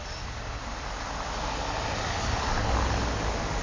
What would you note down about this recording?
A sculpture of an angel was placed in the central square of Užupis ("art" part of Vilnius). The bronze angel, has become the symbol of Užupis. Just standing at the sulpture and listening...